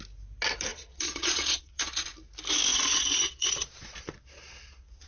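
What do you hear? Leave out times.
Korean 500-won coins clinking and rattling against one another on a tabletop as they are handled and spread out, in several bursts.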